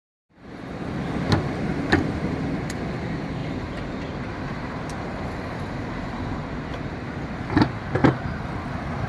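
Steady road traffic noise fading in, with several sharp knocks: two about one and one and a half seconds in, and a louder pair near the end.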